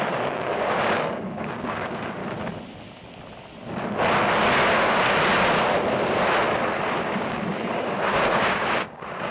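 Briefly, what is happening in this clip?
Wind rushing over the microphone of a camera held out on a pole during a tandem paraglider flight, buffeting in loud surges with quieter dips between them.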